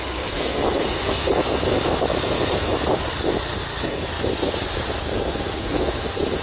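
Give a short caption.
Wind buffeting a phone microphone on a moving motorbike, in uneven gusts over the low rumble of the motorbike running along the road.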